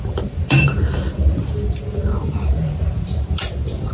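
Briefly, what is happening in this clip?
Metal spoon clinking against a glass cup while scooping, with four sharp clinks.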